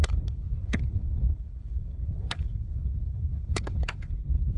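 Blizzard wind buffeting the microphone, a heavy low rumble, with sharp clicks scattered irregularly through it.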